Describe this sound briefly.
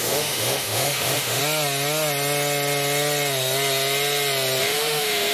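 Two-stroke Stihl chainsaw at full throttle cutting through a thick trembesi trunk, its engine pitch dipping and recovering as the chain bogs in the wood.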